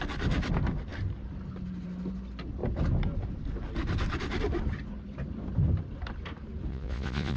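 SORD serrated knife sawing through baitfish in the slots of a plastic bucket bait cutter. It comes in three short bouts of quick rasping strokes, a few seconds apart, over wind noise and a low steady hum.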